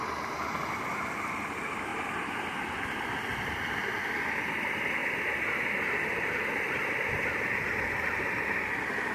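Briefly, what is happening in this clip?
Water spilling over a low rock weir into a pond, a steady rushing splash.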